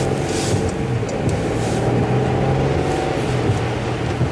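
Car engine and road noise heard from inside the moving car as a steady low hum. Light ticks come through about every three-quarters of a second.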